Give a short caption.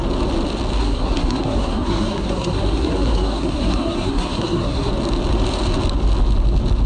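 Car driving on an expressway in typhoon weather: steady road and engine noise with wind and rain on the car.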